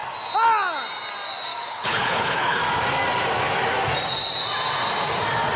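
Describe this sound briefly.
Indoor volleyball rally in a gym: steady crowd and player chatter with the thuds of the ball being played.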